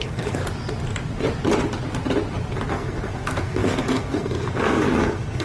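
The metal zipper of a Louis Vuitton Nice BB vanity case is pulled open around the case in a series of short rasping pulls with brief pauses between them.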